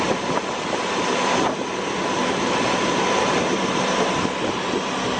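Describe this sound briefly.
The Caterpillar C9 inline-six diesel engine of an Atlas Copco ROC F9CR crawler drill rig, running steadily.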